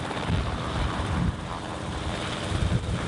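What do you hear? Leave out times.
Enstrom helicopter's engine and rotor running as it lifts off and climbs.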